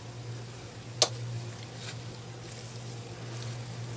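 A single sharp click about a second in, from small airgun valve parts being handled, over a steady low hum.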